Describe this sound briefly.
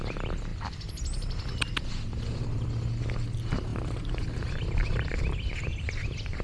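Domestic cat purring close to the microphone: a steady low rumble.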